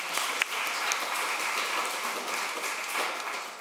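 Audience applauding steadily after a talk.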